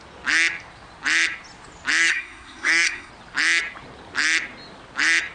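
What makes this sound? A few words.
duck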